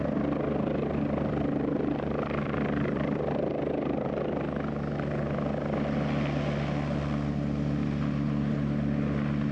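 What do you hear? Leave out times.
US Army Eurocopter UH-72A Lakota helicopter hovering just above the ground: a loud, steady beat from its rotor blades over the sound of its twin turboshaft engines.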